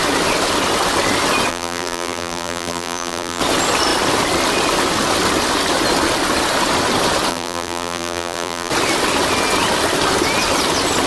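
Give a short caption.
Steady running water, like a stream.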